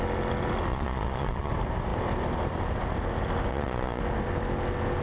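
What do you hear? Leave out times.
Small single-cylinder engine running while riding along, its pitch drifting up and down with the throttle, over a steady low rumble.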